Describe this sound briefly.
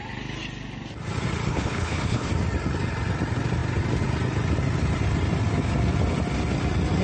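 Motorcycle engine running as the bike rides away.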